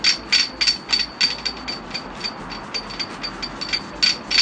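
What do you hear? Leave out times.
Scotch pad scrubbed back and forth by hand over a painted alloy wheel, keying the surface ready for paint.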